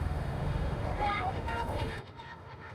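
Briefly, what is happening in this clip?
Low rumble of a motorcycle ridden slowly through a crowded market, with people's voices around it.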